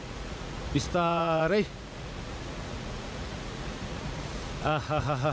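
Steady rushing noise of wind and travel on a rough dirt road. A voice sings a held note about half a second in and a wavering line near the end.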